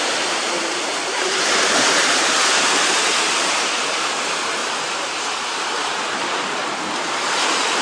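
Baltic Sea waves breaking and washing ashore: a steady rush of surf that swells about one and a half seconds in and again near the end.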